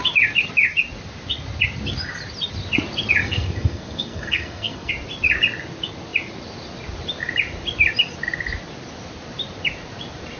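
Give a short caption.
Small birds chirping.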